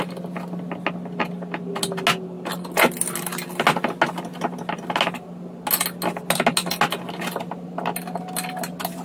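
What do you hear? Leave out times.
Wrench and nuts clinking and clicking irregularly against the engine-mount bracket as nylon lock nuts are tightened onto the mount bolts of a half-VW engine case, with a few sharp louder clinks, over a steady low hum.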